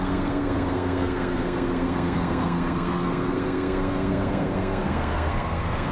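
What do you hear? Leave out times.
Yamaha R3 sport bike's parallel-twin engine running hard on a fast track lap, heard from an onboard camera with wind rushing past.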